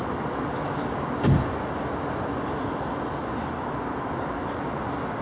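One sharp, loud knock a little under one and a half seconds in, over steady outdoor background noise, with a few faint high bird chirps and one short high whistled call just past the middle.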